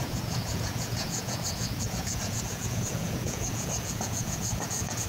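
Felt-tip marker scratching faintly on paper in quick repeated colouring strokes, several a second, with one sharper tick near the end.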